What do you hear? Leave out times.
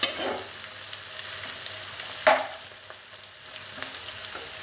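Sliced onions, green chillies and ginger-garlic paste sizzling in hot oil in a non-stick kadai, frying the paste. A spatula stirs and scrapes against the pan a few times, each stroke louder than the steady sizzle.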